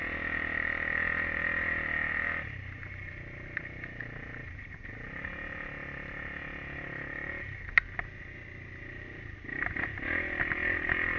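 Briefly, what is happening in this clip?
Honda 400EX ATV's single-cylinder four-stroke engine running under a rider, the throttle opening and easing off several times.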